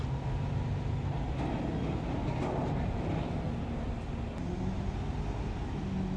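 Heavy container truck's diesel engine running steadily with a low hum. A brief louder rush of noise comes a little before the middle.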